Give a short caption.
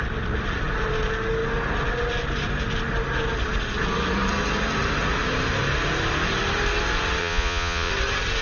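Pro stock race truck's engine running hard under racing load, heard from a hood-mounted onboard camera over heavy wind and road noise.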